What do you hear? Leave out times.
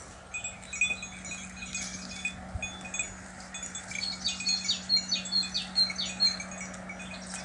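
Small bells on grazing goats tinkling irregularly as the animals move, in bursts of quick ringing notes with quieter gaps between.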